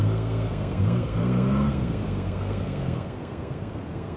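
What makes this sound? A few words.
river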